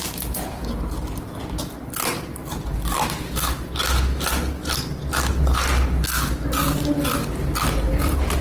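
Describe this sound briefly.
Close-up chewing and biting of crunchy food.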